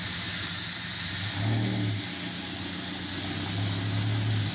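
Suzuki Carry pickup's engine running steadily, its low note swelling briefly twice, with a thin high-pitched whine held over it.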